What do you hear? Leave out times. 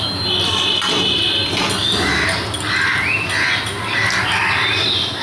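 Crows cawing repeatedly in the background, with two sharp taps on a steel plate as food is picked up by hand.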